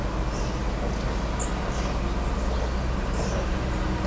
Houhokekyo songbirds on Munyeo Island (Saemangeum Area) - Houhokekyo
Saemangeum Area was formally a large wetland that supported many types of migratory and other birds. Roading has reached out over the sea and connected these small islands to the Korean mainland. The area is being heavily industrialized, and much construction can be heard in the distance as this Houhokekyo makes communication calls.
Gunsan, Jeollabuk-do, South Korea, May 2017